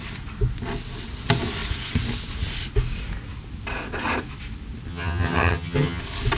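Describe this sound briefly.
A Sharpie permanent marker drawing on paper: the felt tip rubs and scratches along the lines in short, irregular strokes, with a few pauses between them.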